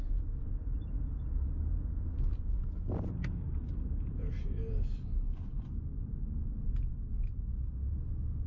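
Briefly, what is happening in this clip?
Steady low rumble of a car, with a few light clicks and rattles over it.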